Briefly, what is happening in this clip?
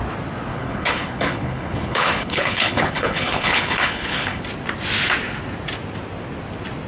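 A sheet of printer paper being handled: irregular crisp crackles and taps as it is flexed and laid on a table.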